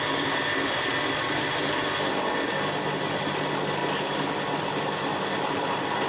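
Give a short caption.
Drill-press mill milling a metal part with an end mill: a loud, steady machining noise with a high whine.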